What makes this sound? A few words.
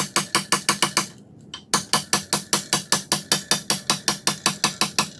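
hand tool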